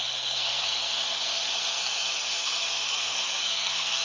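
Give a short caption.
SPTA 15 mm dual-action polisher running steadily on a car's paint with a foam pad, a steady motor whine over a low hum.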